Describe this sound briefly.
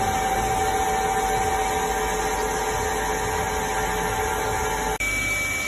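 Spindle of a Daewoo DMV 4020 vertical machining centre running at a steady 3,000 rpm in its warm-up cycle, with no cutting: an even, steady whine.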